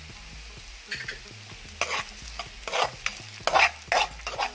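Metal spoon stirring and scraping ginger, garlic and red onion sautéing in oil in a coated pan, with sizzling. The scrapes come in several short strokes, mostly in the second half.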